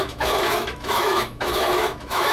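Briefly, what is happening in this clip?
Homemade wooden bucksaw cutting through a branch.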